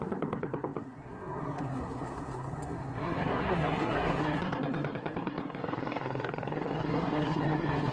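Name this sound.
helicopter gun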